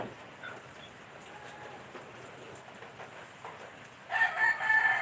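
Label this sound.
animal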